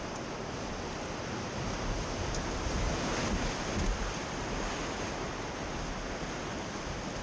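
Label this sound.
river rapids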